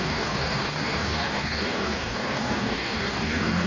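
Large diesel mining dump truck driving past under load: a steady low engine drone under a constant rushing hiss, swelling slightly near the end.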